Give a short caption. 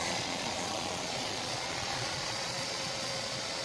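Wet-and-dry vacuum cleaner running steadily with a thin whine, its hose sucking through a small brush nozzle drawn along grooved wooden decking.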